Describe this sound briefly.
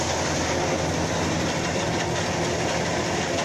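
Corn sheller running steadily as popcorn-maize cobs rattle through it and are stripped of their kernels, over the steady run of a tractor engine.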